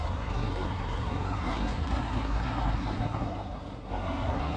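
Honda Monkey 125's single-cylinder four-stroke engine running under way. It dips in loudness briefly about four seconds in, then picks up again.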